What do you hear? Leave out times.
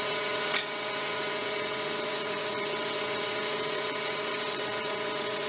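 A woodworking machine runs with a steady hum.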